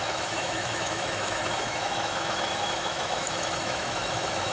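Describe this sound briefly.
A drill press runs at about 1000–1200 RPM, its twist drill cutting through thick steel plate.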